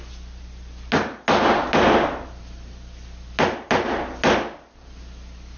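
Rubber mallet striking the clamped laminated plywood ring during its glue-up, six blows in two quick sets of three.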